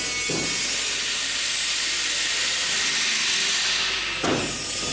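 Steady loud hiss with two short clicks, one about half a second in and one near the end, as skin pins are fitted with pin pliers into the riveted fuselage skin of a Lancaster bomber.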